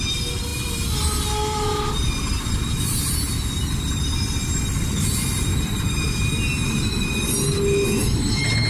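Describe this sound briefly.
Freight train of open steel wagons rolling past at close range: a steady rumble of wheels on rail, with high thin squeals from the steel wheels as the wagons run round the curve.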